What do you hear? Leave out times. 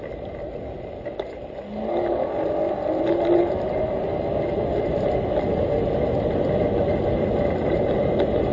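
Electric bike under way on pavement: wind and tyre noise.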